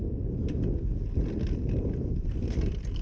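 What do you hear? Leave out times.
Wind rumbling on the microphone of a camera riding on a mountain bike, with the bike's tyres and frame rattling and knocking over a bumpy dirt trail.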